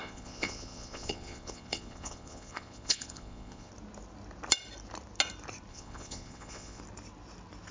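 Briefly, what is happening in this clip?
Close-up chewing and wet mouth smacks of someone eating a soft layered mimosa salad.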